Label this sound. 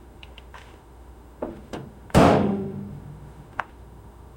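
van door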